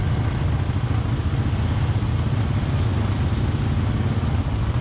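ATV engine idling steadily: a low, even hum with no revving.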